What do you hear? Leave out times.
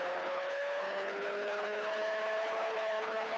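Four-cylinder Mini-Stock race car engine heard from inside the car at race speed.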